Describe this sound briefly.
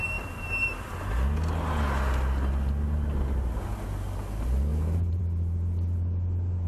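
Car engine and road noise heard from inside the cabin while driving: a low engine drone that rises and falls in pitch a few times as the car speeds up and changes gear.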